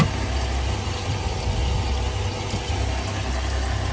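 Honda 250 outboard motor idling with a steady low rumble, with one short sharp knock about a quarter of a second in.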